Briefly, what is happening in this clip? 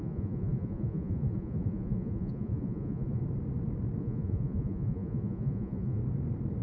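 Steady low rumble of an airliner cabin during descent: jet engine and airflow noise heard from a window seat beside the engine, with a faint steady hum above it.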